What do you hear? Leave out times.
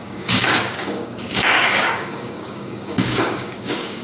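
Kitchen knife slicing through a whole onion and knocking on a plastic cutting board.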